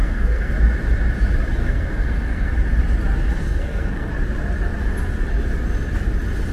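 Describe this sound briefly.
Steady ambience of a railway station concourse: a constant low rumble with a steady mid-pitched hum over it.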